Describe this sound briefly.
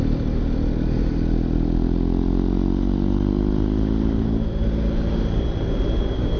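BMW R 1250 GS Adventure's boxer-twin engine breathing through a Remus Hawk slip-on silencer, running under way with wind noise on the helmet microphone.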